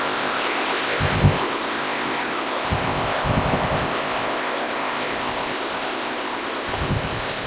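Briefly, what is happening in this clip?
Steady rushing of a tall waterfall plunging down a rock face.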